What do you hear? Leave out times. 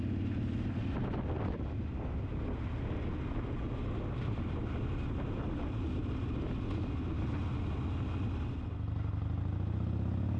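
Harley-Davidson V-twin motorcycle with a slip-on muffler running at road speed, with wind noise on the microphone.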